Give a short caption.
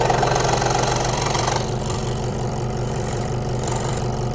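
Electric scroll saw running, its reciprocating blade cutting a curved line through plywood. The steady machine hum carries throughout, with the cutting noise growing louder in stretches as the workpiece is fed and turned into the blade.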